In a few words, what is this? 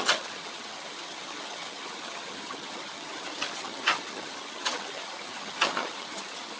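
ambient noise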